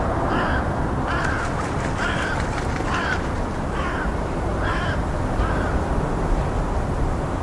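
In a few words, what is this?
crow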